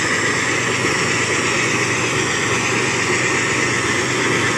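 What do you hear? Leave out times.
Caterpillar 12 motor grader's diesel engine running steadily as the grader drives along a dirt track.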